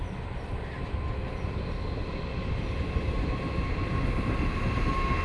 羅東林業文化園區, Yilan County - in the Park
in the Park, Birdsong sound